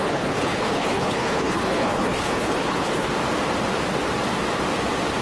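Steady rain falling, an even, unbroken hiss with no single drops or gusts standing out.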